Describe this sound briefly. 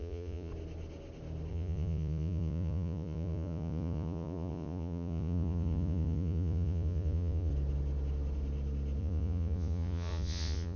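Coloured pencil rubbing on paper in short back-and-forth shading strokes.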